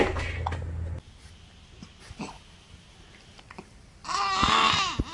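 Newborn baby fussing: one wavering, whiny cry lasting about a second, about four and a half seconds in.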